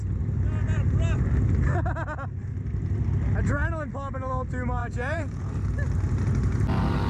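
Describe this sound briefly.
Can-Am Renegade XMR ATV engine riding hard through a mud field. It starts as a rough, noisy rush with the pitch swinging up and down.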